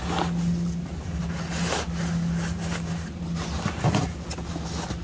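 Scattered rustles and light handling noises, with a sharper knock about four seconds in, over a steady low hum.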